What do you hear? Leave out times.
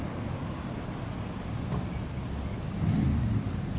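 Heavy road traffic in a jam: a steady low rumble of many vehicle engines idling and crawling.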